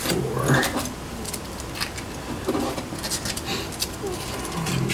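Light, scattered clicks and taps of small XPS foam pieces being picked up and set down on a plywood board, with a low voice muttering briefly near the start and near the end.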